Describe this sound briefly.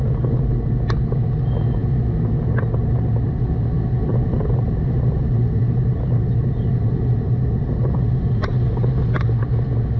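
A car driving on city roads, with a steady low engine and road rumble. Scattered sharp clicks or knocks cut in now and then.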